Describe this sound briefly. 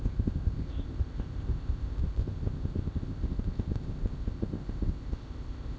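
Steady low rumble of car cabin noise while driving, the engine, road and air fan blending together.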